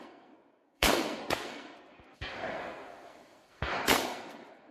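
Shotgun fire: two loud reports about three seconds apart, with a quieter shot between them, each one trailing off in a long echo.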